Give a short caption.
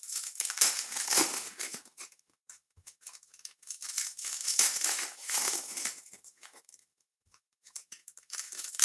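Foil trading-card pack wrappers from Panini Contenders baseball being torn open and crinkled by hand, pack after pack.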